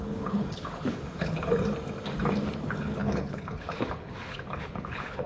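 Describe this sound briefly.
Kitchen faucet running onto a water-resistant fabric pillow held in a stainless steel sink, the water spattering and running off its cover.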